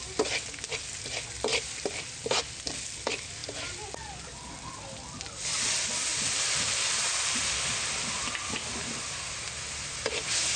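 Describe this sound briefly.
A metal spatula clinks and scrapes against a steel wok as aromatics are stir-fried.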